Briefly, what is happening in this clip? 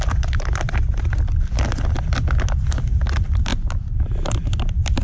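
Rapid, irregular crackling and crinkling of camping gear being handled and rummaged through, over a steady low rumble.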